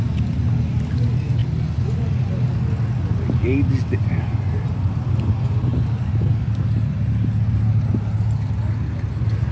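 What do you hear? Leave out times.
Outdoor background of a steady low rumble.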